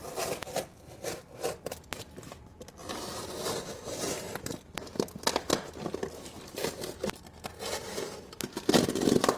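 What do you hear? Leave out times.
A taped cardboard parcel being cut and torn open by hand.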